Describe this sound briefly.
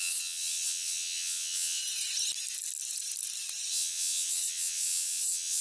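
Scattered clicks, scrapes and rustles of hand work on the car's floor carpet, which is being cut out and pulled up, heard thin and hissy.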